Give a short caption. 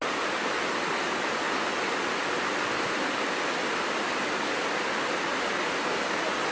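Waterfall cascading over rocks.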